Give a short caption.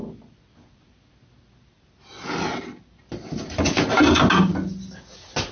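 Scattered handling sounds of a steel square, a marker and a thin plywood template being worked and moved: brief scrapes and knocks with quiet gaps between.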